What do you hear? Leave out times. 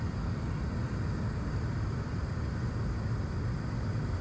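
Steady cabin noise of an Airbus A220 in flight, heard from a window seat by the wing: an even low rumble of its Pratt & Whitney PW1500G geared turbofans and rushing air, with faint steady high tones above it and no change in pitch or level.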